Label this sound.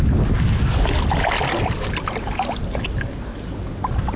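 wind noise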